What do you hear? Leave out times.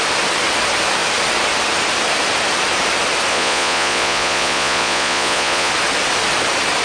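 Heavy rain falling steadily on the leaves of mango and papaya trees: an even, unbroken hiss with no single drops or thunder standing out.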